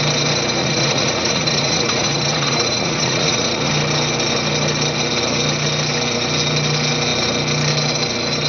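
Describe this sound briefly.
South Bend Model A metal lathe running under power with a steady whine and a low hum that pulses in an even beat, while the final finishing pass is cut on the nut.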